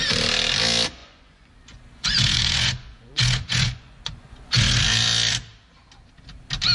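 Cordless drill-driver running in several short bursts, each under a second, some starting with a quick rise in motor pitch, as it drives screws in the truck's lower dash panel.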